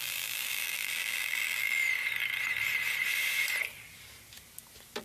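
Ambition Mods C-Roll rebuildable dripping atomizer firing during a draw: the coil sizzles and air hisses through the airflow, with a light crackle, for about four seconds, then stops suddenly.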